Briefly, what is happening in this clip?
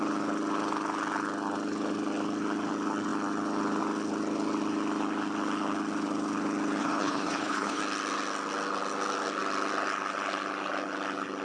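Light helicopter running on the ground.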